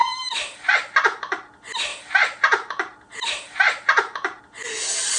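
A voice sliding up in pitch, then a long run of short laughs, several a second. It ends in a breathy hiss near the end.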